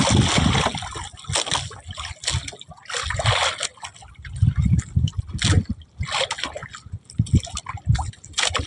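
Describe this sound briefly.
Water splashing and sloshing in irregular surges, with scattered knocks.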